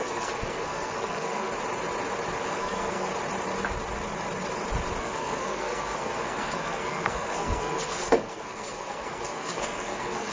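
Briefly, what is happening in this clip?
Steady humming hiss in the kitchen.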